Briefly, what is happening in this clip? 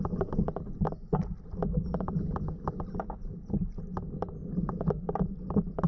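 Water lapping and splashing against a stand-up paddleboard as it is paddled along a river, a busy run of small irregular slaps and splashes over a steady low rumble.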